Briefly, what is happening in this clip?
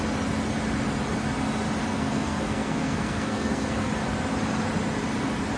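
A hydraulic horizontal baler running with a steady mechanical hum.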